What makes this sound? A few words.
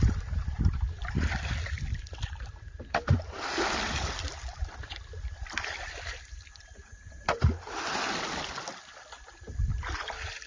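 oar strokes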